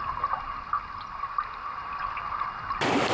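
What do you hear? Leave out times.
A faint hum with scattered ticks.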